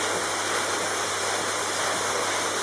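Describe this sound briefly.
Vacuum cleaner running steadily: a constant rushing hiss over a low hum.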